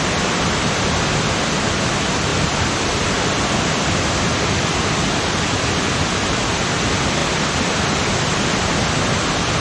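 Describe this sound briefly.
Steady rush of the Kuang Si Falls cascades spilling over tiered terraces of pools, an even, unbroken hiss of falling water.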